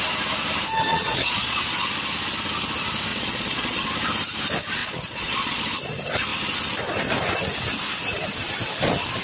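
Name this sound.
band saw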